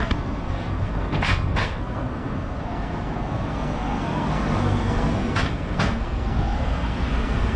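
Steady low outdoor rumble of street traffic, broken by two pairs of sharp clicks, one about one and a half seconds in and one about five and a half seconds in.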